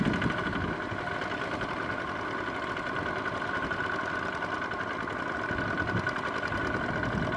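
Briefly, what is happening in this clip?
Single-cylinder diesel engine of a two-wheel walking tractor running steadily under load as it drags its cage wheels through flooded paddy mud, with a steady high whine above the engine's chugging.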